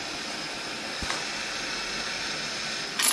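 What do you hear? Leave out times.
Brass rifle cartridge cases falling out of a homemade rotary-feed annealing machine into a plastic tub, clinking sharply against the cases already in it. The clinks come in several short clusters spread through, over a faint steady hiss.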